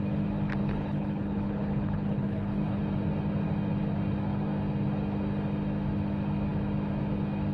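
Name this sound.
machine hum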